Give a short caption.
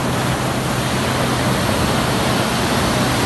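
Ocean surf breaking and washing up a sandy beach, a steady rushing noise.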